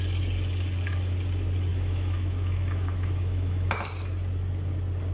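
Beaten egg frying in a thin layer of oil in a nonstick pan: a faint steady sizzle over a constant low hum, with a single brief click about four seconds in.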